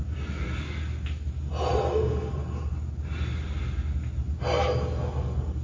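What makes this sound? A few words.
breathing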